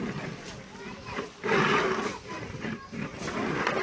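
Indistinct voices of several people talking, with a loud rough burst about halfway through.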